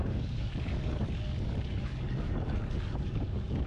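Fishing boat's engine running steadily under way, with water splashing as cut fish pieces are rinsed in a plastic basket.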